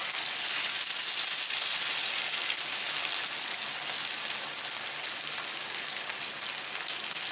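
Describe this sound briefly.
Chicken 65 pieces deep-frying in hot oil in a kadai: a dense, steady crackling sizzle of bubbling oil.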